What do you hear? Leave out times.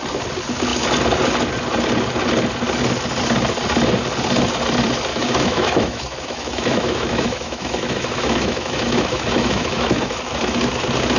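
Hand-cranked Cabbage-kun commercial cabbage slicer shredding a whole cabbage.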